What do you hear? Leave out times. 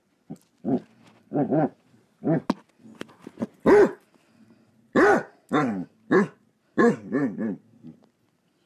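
Basset hounds barking in play.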